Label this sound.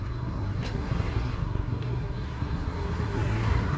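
vehicle engine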